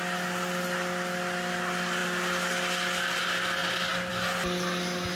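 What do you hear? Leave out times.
Drive and steering motors of a four-wheel independent steering test vehicle whirring as it manoeuvres, over a steady electrical hum.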